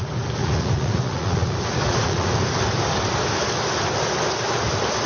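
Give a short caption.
Heavy thunderstorm rain pouring down in a steady, even hiss.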